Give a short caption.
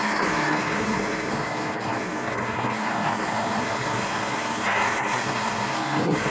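Truck engine idling close by, under a steady rushing noise with a few faint crackles.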